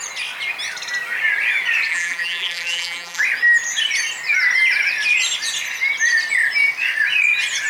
tondatei.de: nonnenhorn, morgenstimmung, vögel